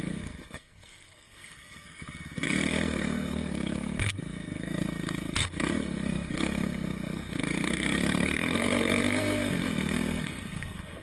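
Dirt bike engine on a rocky trail. About half a second in it drops almost to quiet, then pulls hard again, with two sharp knocks around the middle. It runs loudest for a couple of seconds near the end, then eases off.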